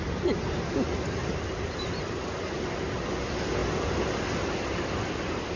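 Steady low rumble of wind buffeting the microphone, mixed with the wash of sea waves, with a few faint short sounds in the first second.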